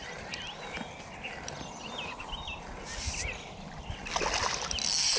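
A hooked redfin perch splashing at the surface as it is reeled in to the bank, loudest for about two seconds near the end.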